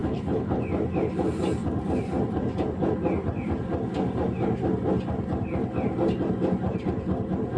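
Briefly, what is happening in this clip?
Sapporo streetcar M100-type car M101 heard from on board.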